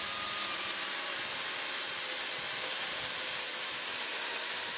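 Parkside Performance 40 V brushless cordless chainsaw cutting through a wooden beam, a steady, even hiss of chain and wood.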